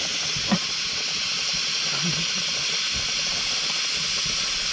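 Aluminium pressure cooker on a wood fire venting steam through its weight valve: a steady, loud hiss, the sign that the cooker is up to pressure. A light click sounds under a second in.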